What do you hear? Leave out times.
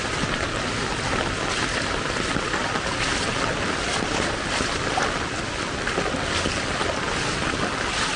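Heavy rain falling steadily as an even hiss, with a few sharper drop impacts standing out now and then.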